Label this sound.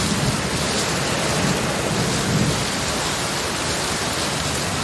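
thunderstorm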